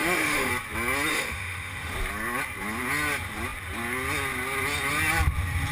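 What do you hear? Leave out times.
85cc two-stroke motocross bike engine revving up and down again and again, the pitch climbing and falling with each throttle change. Wind rushes over the microphone throughout.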